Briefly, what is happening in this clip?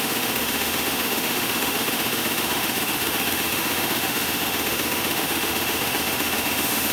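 Small electric airless paint sprayer's pump running steadily with a fast even pulse, the spray gun held open into a bucket to purge water out of the hose until paint comes through.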